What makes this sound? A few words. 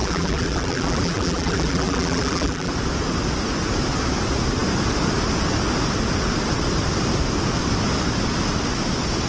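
wind noise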